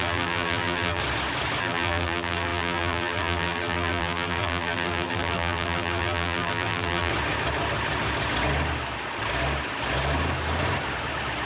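Deutz air-cooled V8 diesel of a MAN KAT truck running steadily just after being started with its injectors freshly refitted, a loud, even diesel clatter. The sound dips briefly about three-quarters of the way through, then picks up again.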